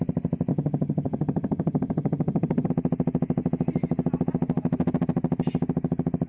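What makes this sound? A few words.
motorcycle exhaust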